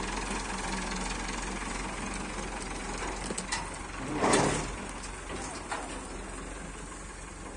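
Massey Ferguson tractor's diesel engine running steadily at idle, with a few light clicks and one brief louder rush of noise about halfway through.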